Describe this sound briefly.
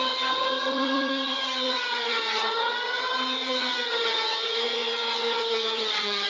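Electric hand planer running on a wooden board, a steady high motor whine that sags slightly in pitch and recovers a few times as the blades bite into the wood.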